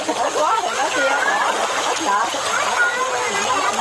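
A dense shoal of cá he (tinfoil barbs) splashing and thrashing at the water surface as they feed, a continuous splattering, with people's voices chattering over it.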